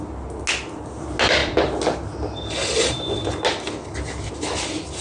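Paper pieces being handled and slid on a wooden tabletop, with a few sharp clicks and taps, the loudest about one and a half seconds in.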